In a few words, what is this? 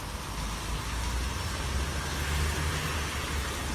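traffic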